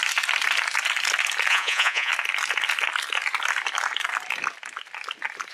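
Audience applauding: a dense patter of many hands clapping that thins out about four and a half seconds in.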